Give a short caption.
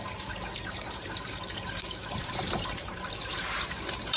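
Bonsai scissors snipping the shoots of a Chinese elm, with the leaves rustling against the blades and hand, in three short bursts of clicks.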